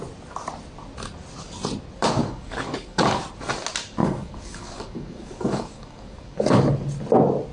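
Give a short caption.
Books being handled and stood on the ledges of a bookstand: irregular knocks, taps and paper rustles.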